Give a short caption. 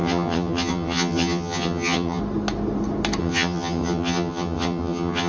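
Light, irregular clicks and taps of ceramic tweezers squeezing and strumming the glowing coils on an RDA build deck, the coils being pulsed and worked to even out hot spots. A faint steady hum runs underneath.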